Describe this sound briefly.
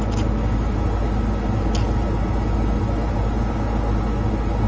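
Steady machine-like hum over a constant background noise.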